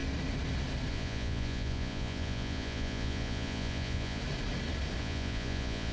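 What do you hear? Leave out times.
Steady driving noise heard from inside a moving vehicle: a deep engine and road rumble that runs on without change.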